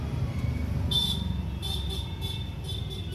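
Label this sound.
vehicle engine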